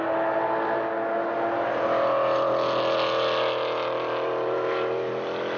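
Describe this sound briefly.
Engines of several racing cars passing one after another through a corner, each engine's pitch rising and falling as the cars slow and accelerate, with engine sound present throughout.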